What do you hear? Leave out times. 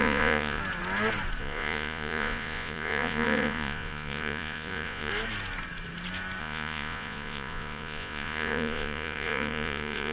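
Ski-Doo snowmobile engine revving under throttle, its pitch wavering up and down as the throttle is worked.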